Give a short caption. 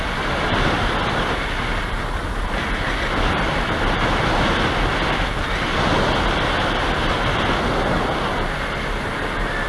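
Wind rushing over the microphone of a camera mounted on a hang glider in flight.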